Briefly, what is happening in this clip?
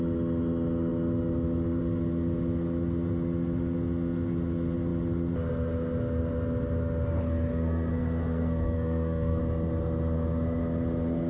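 Outboard jet boat engine running under way, heard from the bow.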